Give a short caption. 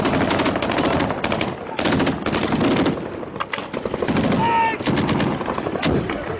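Loud, near-continuous automatic gunfire: machine-gun bursts and shots following one another closely, with shouting voices heard among them.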